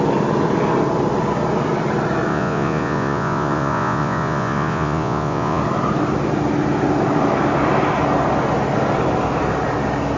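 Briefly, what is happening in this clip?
MLW-built diesel locomotive hauling a loaded oil train, its engine giving a steady drone.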